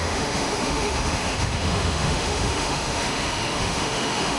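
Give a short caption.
Twin turboprop engines of a C-2A Greyhound carrier aircraft running steadily with propellers turning, a loud, even drone.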